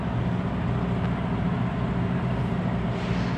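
Steady low drone of a running vehicle engine, even and unchanging.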